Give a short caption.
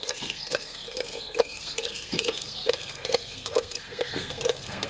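Chopped guava pieces tossed and mixed with masala in a stainless-steel tin.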